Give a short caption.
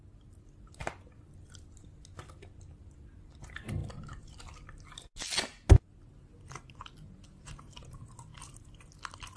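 Close-miked ASMR mouth sounds: crunching and chewing noises with sharp crackly bursts now and then.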